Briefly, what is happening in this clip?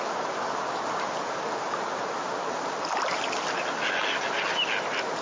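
Fine-tip pen drawing on paper: soft scratchy strokes over a steady hiss, with a few light taps.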